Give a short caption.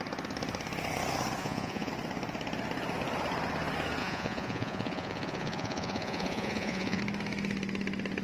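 Road traffic passing on a bridge: motorcycles and cars going by in a steady stream.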